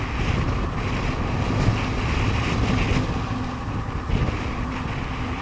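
Steady wind noise over the microphone mixed with the low rolling rumble of a bicycle riding along a paved road.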